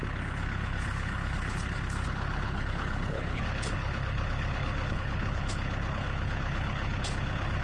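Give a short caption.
Mahindra compact tractor's diesel engine running steadily as the front-end loader works a dirt pile.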